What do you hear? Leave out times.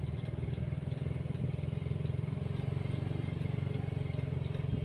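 Street traffic and a motor vehicle's engine running steadily while moving.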